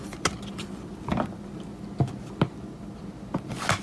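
Stack of 2018-19 NBA Hoops basketball cards being flipped through by hand, the cards snapping and sliding against each other in about half a dozen soft clicks, the sharpest one near the end.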